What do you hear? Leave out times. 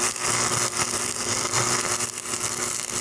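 Stick (arc) welder's electrode arc crackling and sizzling steadily as a bead is run along steel angle iron.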